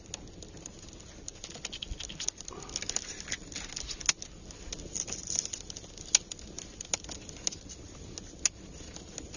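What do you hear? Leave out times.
Wood fire crackling, with irregular sharp pops and clicks over a steady high hiss.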